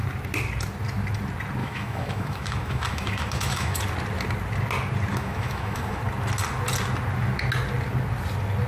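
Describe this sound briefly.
Cat crunching dry kibble from a stainless-steel bowl: irregular sharp crunches and clicks, over a steady low hum.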